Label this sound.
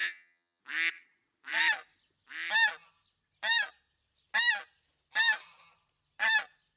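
duck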